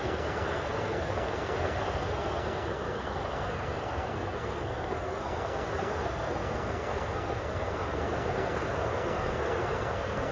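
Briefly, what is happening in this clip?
Fast muddy floodwater rushing past in a steady, unbroken rush of churning water.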